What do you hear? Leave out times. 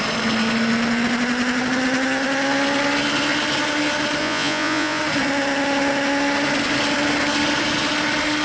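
Sport motorcycle engine running hard at high revs under heavy wind rush on the bike-mounted microphone. The pitch sags slowly through a long leaned-over corner.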